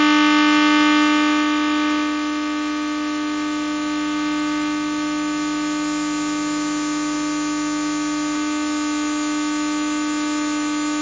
Ixelles, Belgium - Electromagnetic travel
Electromagnetic travel inside a train, recorded with a telephone coil pickup stick on the window. Train waiting in the Bruxelles-Luxembourg station, and going threw the Bruxelles-Schuman station.